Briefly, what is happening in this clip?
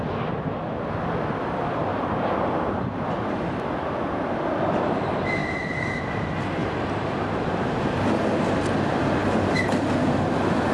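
DR1A diesel multiple unit running past on the line, its diesel engine and wheels sounding steadily.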